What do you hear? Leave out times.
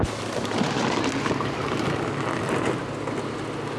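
Water splashing and trickling as a plastic bag of fish is tipped and emptied into an aquarium tank, over a steady hiss of running water from the tank system.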